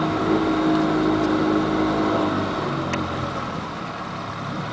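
Small outboard motor running steadily at low throttle, a little quieter in the second half, with one sharp click about three seconds in.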